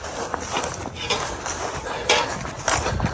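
Footsteps walking across a grass lawn, with a few light, irregular knocks and rustles.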